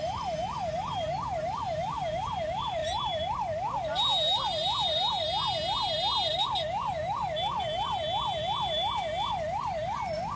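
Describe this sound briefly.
Emergency-vehicle siren wailing fast and without pause.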